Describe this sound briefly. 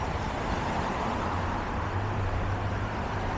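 Steady city street traffic, with cars and other motor vehicles passing close by and a continuous low engine and tyre rumble.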